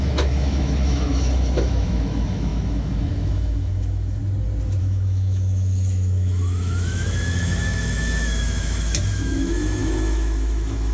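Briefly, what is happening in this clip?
Race truck's diesel engine running at a standstill, heard inside the cab as a heavy low rumble, with a few sharp clicks.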